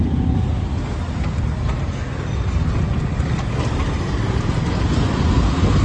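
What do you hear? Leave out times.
Road noise from a moving two-wheeler in city traffic, with wind rumbling on the microphone.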